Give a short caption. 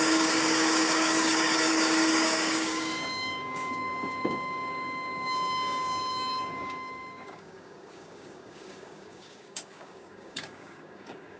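Random orbital sander with its dust-extractor hose running steadily across a zelkova slab at 400 grit, a loud hiss over a steady hum.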